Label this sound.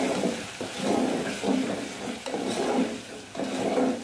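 stirring pot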